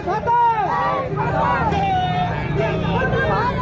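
A crowd of protesters shouting at close range, many voices overlapping, with a car engine running close by underneath.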